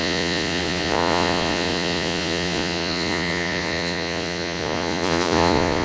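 Steady hum of a tube filling and sealing machine. A soft whoosh comes about a second in, and two sharp clicks about five seconds in as a curved stainless-steel sheet guide is handled and fitted onto the machine.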